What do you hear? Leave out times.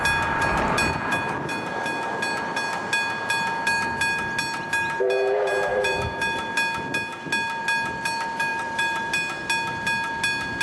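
Railway level crossing bell ringing with rapid, even strikes while the crossing lights flash.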